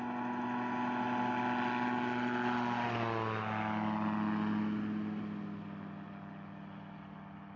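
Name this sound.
light aircraft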